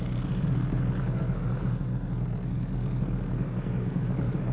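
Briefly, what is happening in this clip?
Snowmobile engine running steadily, with no revving and no change in pitch.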